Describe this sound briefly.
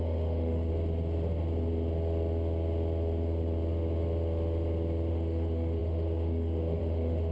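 Cessna 172's piston engine and propeller running steadily at takeoff power as the plane climbs out, heard from inside the cabin as a loud, even drone.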